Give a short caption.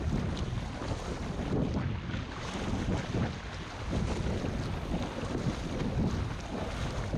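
Wind rumbling on the microphone over water sloshing and splashing around a kayak as it is paddled, in an uneven surge.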